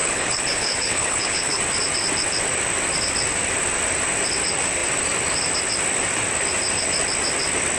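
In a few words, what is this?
cricket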